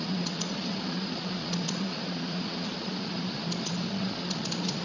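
Computer mouse clicking about ten times, mostly in quick pairs, over a steady low hum and hiss.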